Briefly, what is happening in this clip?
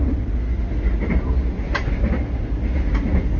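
Steady low rumble of a passenger train running along the track, heard from inside the coach, with a few faint clicks from the wheels and the carriage.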